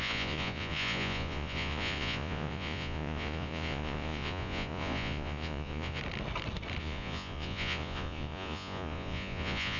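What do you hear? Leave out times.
Mountain bike riding down a snowy dirt trail: a steady rumble of wind on the microphone and tyres over the ground, with scattered rattles from bumps.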